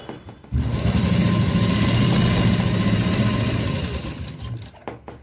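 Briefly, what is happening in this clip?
Sewing machine stitching a run of understitching around a suit's neckline.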